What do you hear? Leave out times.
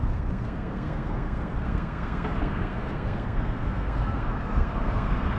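Steady wind rush buffeting the microphone, with tyre rumble, from a bicycle riding along a trail.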